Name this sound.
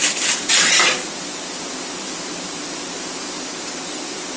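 metal parts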